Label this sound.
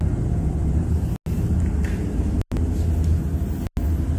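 rumble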